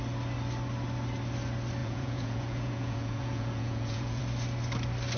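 Steady low machine hum of kitchen equipment, with a few faint light rustles near the end.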